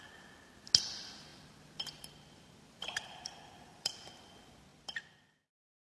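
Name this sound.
water drip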